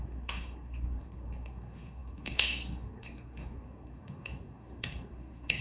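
A few short rustles and clicks spaced a second or two apart, the clearest about two and a half and five and a half seconds in.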